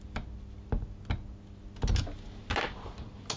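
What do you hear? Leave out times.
Irregular light clicks and taps of screwdrivers working against the metal PTO drive and chassis of an IC201 transceiver during adjustment.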